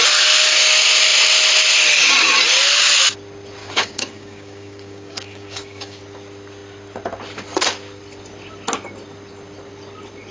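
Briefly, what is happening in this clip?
Angle grinder with a thin cut-off disc cutting through steel plate.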